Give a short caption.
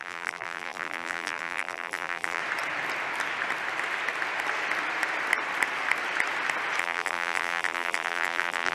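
Audience applause.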